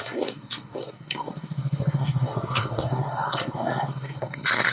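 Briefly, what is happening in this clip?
Close-up mouth sounds of chewing orange segments and pomegranate seeds: a string of wet smacks and sharp little crunches and clicks, with a low droning hum under most of it.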